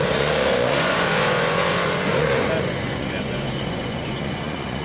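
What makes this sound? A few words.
motorcycle engine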